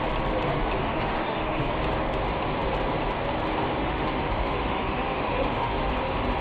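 Twin-screw snack extrusion line running: a loud, steady mechanical din with faint steady humming tones underneath.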